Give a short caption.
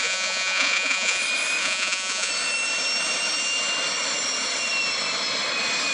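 Twin Williams FJ44-3A turbofans of a Cessna Citation CJ3 running while the jet taxis, a loud high whine with a slowly wavering tone.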